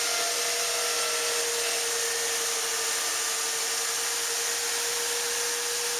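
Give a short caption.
Spindle motor of a homemade CNC router drilling holes for shelves.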